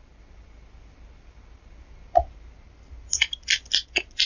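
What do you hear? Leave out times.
Sharp plastic clicks from a liquid lipstick tube and its cap handled by the fingers.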